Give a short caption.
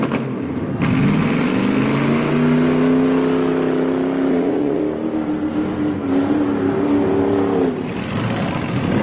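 Several demolition derby pickup trucks' engines revving, their pitch rising and falling again and again, with the crash of metal bodywork as trucks ram each other.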